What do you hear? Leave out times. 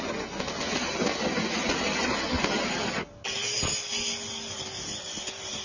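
Stick (arc) welding on steel plate.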